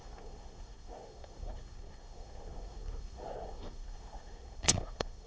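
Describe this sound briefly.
Muffled underwater water noise picked up by a submerged camera.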